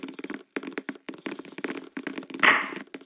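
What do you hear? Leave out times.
Volleyball being played indoors: scattered thuds, taps and knocks of the ball and players' feet.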